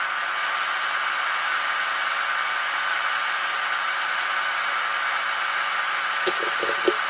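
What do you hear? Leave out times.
Steady whir of running shop machinery.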